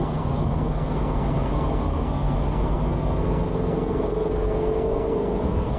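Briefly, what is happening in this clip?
1959 Corvette C1's small-block V8 running steadily while driving with the top down, with wind rush over the open cockpit.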